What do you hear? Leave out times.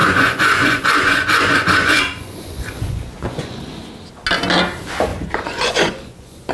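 Brass-backed dovetail saw cutting angled kerfs in a walnut board held in a vise.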